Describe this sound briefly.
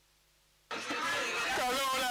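Steady electrical hum with faint hiss from the chamber's microphone sound system while no one speaks. It is level throughout and cuts in and out abruptly at the edges of the speech.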